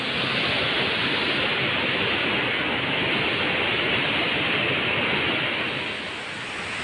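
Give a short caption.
Waterfall and rapids rushing over rocks: a loud, steady hiss of falling and tumbling water.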